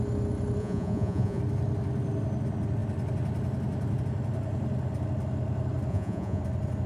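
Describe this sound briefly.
Bus diesel engine (MAN D28 inline-six) heard from inside the rear of a Neoplan Centroliner city bus.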